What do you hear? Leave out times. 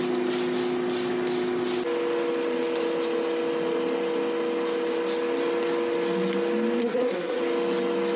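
Puzzle glue being spread by hand over a finished jigsaw puzzle.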